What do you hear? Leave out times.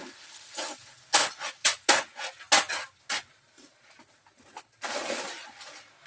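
Steel shovels scooping and scraping into a heap of crushed-stone gravel, the stones rattling and clinking. Several longer scrapes come early.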